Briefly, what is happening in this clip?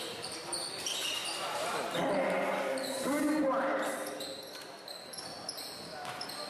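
Basketball game in a large gym: the ball bouncing on the court amid a steady mix of players' and spectators' voices and shouts, louder in bursts.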